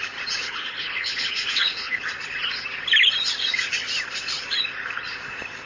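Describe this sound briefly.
Continuous high bird chirping and twittering from birdsong played on a laptop.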